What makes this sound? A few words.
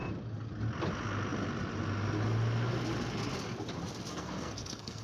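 reversing alarm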